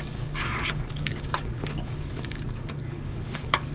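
People chewing food close to the microphone, with a few short light clicks and a brief hiss about half a second in, over a steady low hum.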